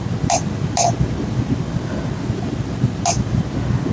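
Three short, sharp computer mouse-button clicks, two about half a second apart near the start and a third a little after three seconds in, against near-silent room tone.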